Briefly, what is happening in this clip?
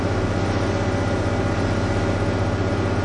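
Diesel engine and electric transmission of NS DE II 186, a two-car diesel-electric railcar.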